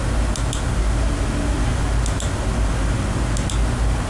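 Computer mouse clicked in three quick double-clicks spread across a few seconds, each a pair of short sharp clicks, over a steady low electrical hum.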